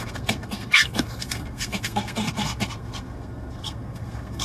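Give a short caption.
Small terrier dog giving short, sharp yips and whines.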